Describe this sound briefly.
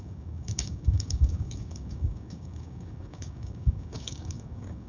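Open wood fire crackling.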